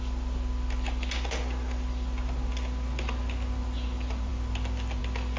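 Typing on a computer keyboard: an irregular run of separate key clicks, over a steady low electrical hum.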